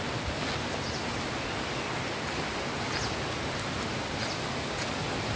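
Steady, even forest ambience, a rushing hiss like wind through the trees, with a few faint short high chirps. The sound drops out completely for a moment just after the start.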